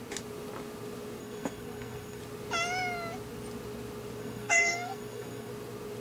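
Domestic cat meowing twice, about two and a half and four and a half seconds in, the second call shorter. A steady hum and a few faint clicks of small parts being handled lie underneath.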